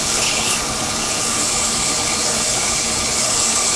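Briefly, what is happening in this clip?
Wood lathe running steadily with a hum, and abrasive paper hissing against a small spinning wooden finial as it is hand-sanded.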